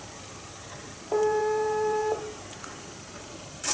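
A phone's ringback tone heard through its speaker: one steady tone lasting about a second, the signal that the outgoing call is ringing and has not been answered. A sharp click comes near the end.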